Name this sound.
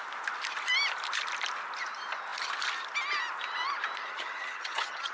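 birds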